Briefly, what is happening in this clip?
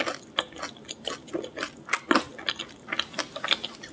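Close-up chewing of a crispy fried chicken strip: a dense run of small crunches and wet mouth clicks.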